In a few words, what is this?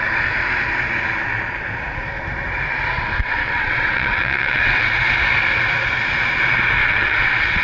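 underwater water noise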